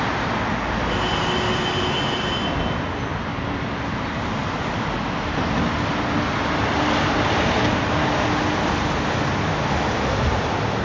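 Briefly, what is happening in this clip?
Steady city traffic noise, an even rush with no distinct events, with faint brief tones passing within it.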